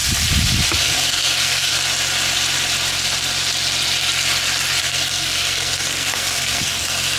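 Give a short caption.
Chicken frying in a pan on a portable camp stove: a steady sizzle, with a low even hum beneath and a few clicks and scrapes of a utensil stirring.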